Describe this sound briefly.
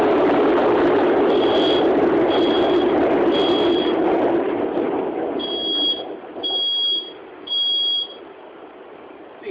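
A submarine's diesel engine running loudly.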